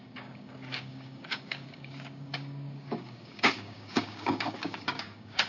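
Paper slips being folded and handled, with scattered rustles and sharp little taps that come more often in the second half. A faint low hum runs through the first half.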